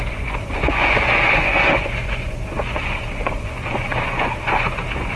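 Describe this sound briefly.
Tissue paper and a paper gift bag rustling and crinkling as a present is pulled out, with scattered light taps, over a steady low hum.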